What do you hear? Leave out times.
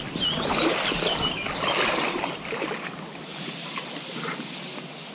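Water splashing and sloshing around a landing net holding a freshly landed shad in the shallows, with reed stalks brushing and rustling close to the microphone.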